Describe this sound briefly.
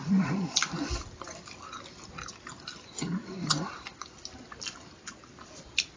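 A person biting and chewing a mouthful of pizza, with wet mouth clicks and smacks scattered through the chewing.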